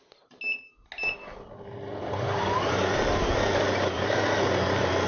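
Tilt-head stand mixer: two light clicks, then about two seconds in the motor starts and rises to a steady hum as the dough hook kneads a wet pizza dough in the steel bowl.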